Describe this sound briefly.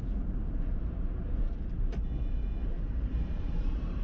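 Solaris Urbino 18 articulated city bus driving, its engine and drivetrain giving a steady low rumble.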